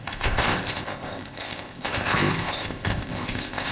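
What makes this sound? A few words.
keys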